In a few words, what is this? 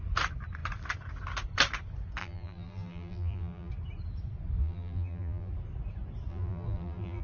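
air pistol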